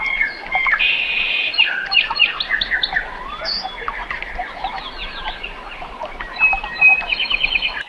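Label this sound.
birds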